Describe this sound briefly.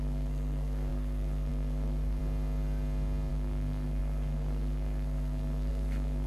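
Steady low electrical hum with a stack of even overtones, unchanging throughout, with a couple of faint brief ticks.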